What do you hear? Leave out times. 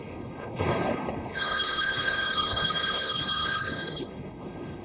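A show-jumping judges' electric bell ringing with a steady tone.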